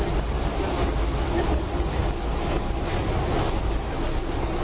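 Moscow monorail train running, heard from inside the car: a steady, loud low rumble that stays even throughout.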